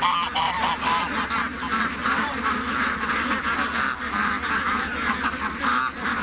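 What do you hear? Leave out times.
A large flock of domestic ducks, mostly white Pekins, with geese among them, quacking and honking all at once in a loud, dense, unbroken chorus.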